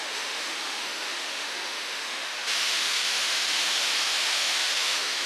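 Steady, even rushing hiss of outdoor ambience with no distinct events, stepping suddenly louder about two and a half seconds in and dropping back just as suddenly a little before the end.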